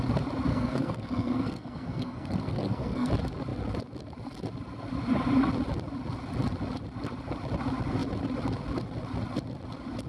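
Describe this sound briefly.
Wind and road noise from a road bike riding along at speed, picked up by a bike-mounted action camera.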